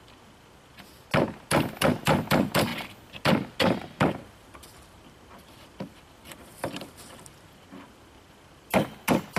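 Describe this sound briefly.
Hand tool striking wood, most likely a hammer on the OSB panel and its framing.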